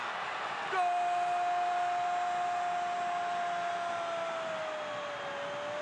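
A Brazilian TV football commentator's long, held goal shout, a stretched-out "gooool" on one sustained note. It starts about half a second in and holds for over five seconds, dipping slightly in pitch near the end, over steady crowd noise.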